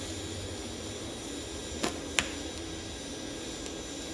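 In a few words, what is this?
TIG welding arc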